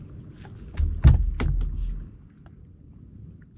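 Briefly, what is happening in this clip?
Several sharp knocks and clatters over a low rumble.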